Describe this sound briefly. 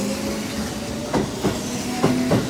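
Keihan 8000 series electric train departing and accelerating. A motor whine rises in pitch.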